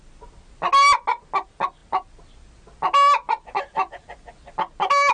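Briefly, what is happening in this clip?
Domestic chicken cackling.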